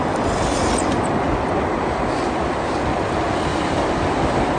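Steady low rushing noise of wind buffeting the microphone, with no clear motor whine standing out.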